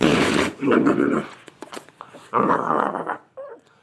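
A man blowing raspberries on a baby's bare belly: two long buzzy blows of lips against skin, the second starting about two and a half seconds in.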